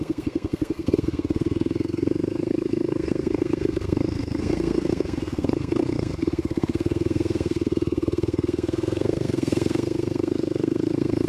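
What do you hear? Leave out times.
Kawasaki KLX250SF single-cylinder four-stroke engine, fitted with a 330cc bore kit and a Muzzy exhaust, running under light throttle as the bike rides slowly over a rough dirt trail.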